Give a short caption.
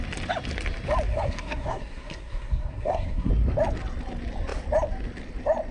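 Mountain bike rolling down a rough dirt and gravel track, with a loud steady low rumble and rattle from the tyres and bike.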